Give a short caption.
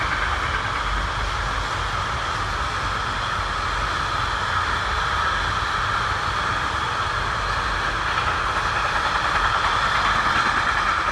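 Freight wagons loaded with semi-trailers rolling past on the rails.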